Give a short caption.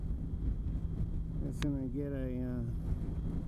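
Honda CTX1300 motorcycle cruising at steady highway speed: an even engine drone under loud wind rush on the microphone.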